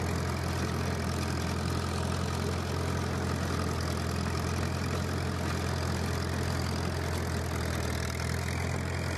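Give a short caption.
Caterpillar D4 crawler tractor's diesel engine running steadily at an even speed.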